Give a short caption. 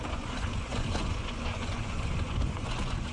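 Wind rumbling over an action camera's microphone as a mountain bike rolls downhill on a rough trail.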